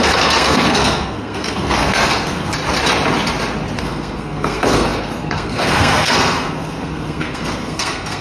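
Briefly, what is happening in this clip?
Cardboard carton being torn open and sheet-metal CO2 dampers being handled inside it: a string of knocks and clunks of metal against metal and cardboard.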